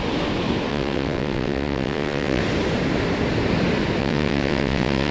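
Ocean surf washing steadily onto a rocky shore, with some wind on the microphone.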